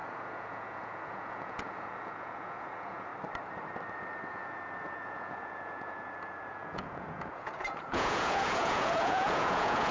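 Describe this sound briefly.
Steady road and engine noise inside a moving car, recorded by a dashcam.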